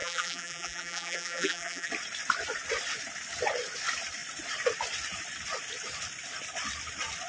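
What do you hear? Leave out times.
Shallow stream water trickling and gurgling, with small splashes as hands feel through the water.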